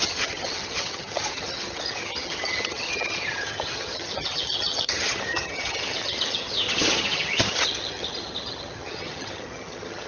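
Hand brace with an auger bit boring into a wooden log, with crunching and clicking as the bit cuts, while birds chirp a few short notes. Later there is a rustle in dry leaves and a single sharp knock.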